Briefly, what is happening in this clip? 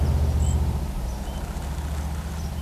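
Small birds chirping now and then.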